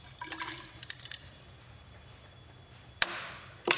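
Sodium iodide solution poured from a small glass vessel into a glass graduated cylinder of 3% hydrogen peroxide, with a cluster of light glass clinks in the first second and a half. Near the end come two sharp knocks.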